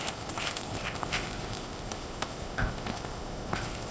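Whole spices and dried red chillies roasting in a stainless steel kadai, a soft sizzle stirred with a wooden spoon, with scattered sharp ticks and crackles.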